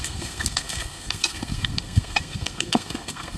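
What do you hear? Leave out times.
Machete blade knocking and scraping against a thin bamboo strip as it is split and shaved, a string of sharp clicks.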